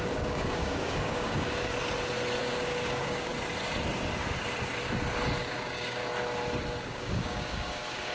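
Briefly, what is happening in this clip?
Eurocopter EC135 P2 twin-turbine helicopter lifting off and climbing away.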